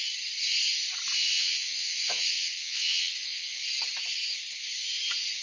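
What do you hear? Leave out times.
Steady, high-pitched chorus of forest insects, with scattered short knocks of green bamboo pieces being handled and set onto a bamboo frame.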